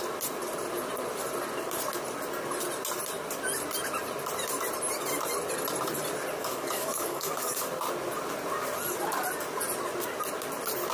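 Eating sounds: a spoon clicking and scraping against a plate, with irregular sharp clicks over a steady background hiss.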